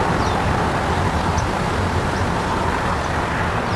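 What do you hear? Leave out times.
Steady outdoor background noise of distant city traffic across the water.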